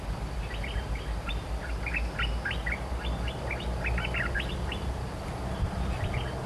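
A merbah lekir bulbul (Thai "dok taeng") singing a quick run of short, sweeping chattering notes for about four seconds, then a few more notes near the end, over a steady low rumble.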